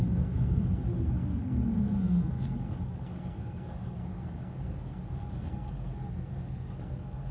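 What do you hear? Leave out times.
Low vehicle rumble heard from inside a tram as a city bus passes close alongside.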